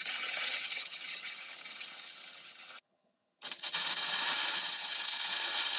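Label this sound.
arc welder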